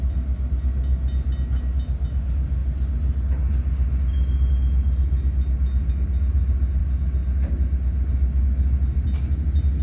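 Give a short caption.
Freight train of empty ore cars rolling past, a steady rumble with a few faint clicks.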